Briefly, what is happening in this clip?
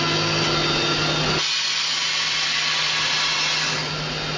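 Cab noise of the S.P.L.CO. #28 steam locomotive under way: a steady hiss and mechanical rattle over a low hum.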